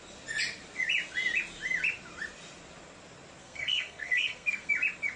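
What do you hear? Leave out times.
Small pet parrots chirping.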